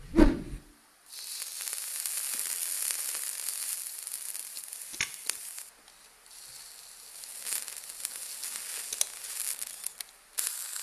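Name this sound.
hot knife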